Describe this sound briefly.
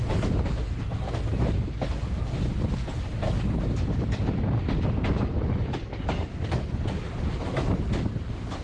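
Indian Railways express passenger train running at speed, heard from beside its coach: a steady rumble with wheels clacking over rail joints.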